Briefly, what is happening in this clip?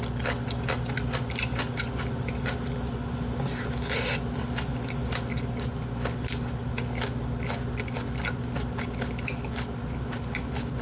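A person chewing and biting food close to the microphone, with scattered small clicks and smacks over a steady low hum.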